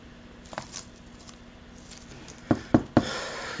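Gloved hands squeezing and handling a small plastic glue-pen bottle to empty out its glue: a faint click about a second in, then three sharp plastic clicks in quick succession near the end, followed by a short rubbing hiss.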